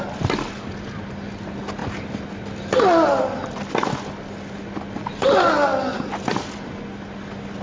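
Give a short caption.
Tennis rally on grass.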